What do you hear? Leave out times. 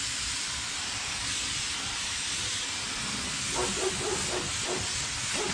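Gravity-feed paint spray gun hissing steadily as compressed air sprays base coat.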